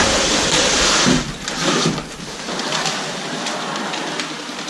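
Plastic wrapping crinkling and cardboard scraping as a bagged RC truck is slid out of its box, loudest in the first second and a half, then softer rustling with small ticks.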